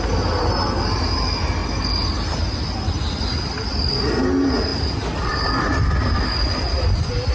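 Crickets chirping in a steady high trill, with a few low thumps in the second half.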